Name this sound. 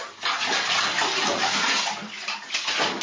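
water splashing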